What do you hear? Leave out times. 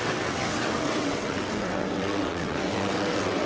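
Several Factory Stock dirt-track race cars running at racing speed, their engines rising and falling in pitch as they go through the turns and down the straights.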